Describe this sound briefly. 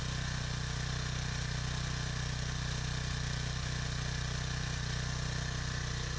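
Briggs & Stratton 190cc single-cylinder engine on a pressure washer running steadily. Its freshly cleaned carburetor now keeps it running well, and the pump runs dry with no water flowing.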